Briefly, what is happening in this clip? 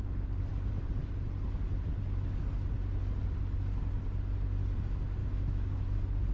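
Engine of a small canal boat taxi running at a steady cruising pace, a constant low hum with an even rush of water and air over it.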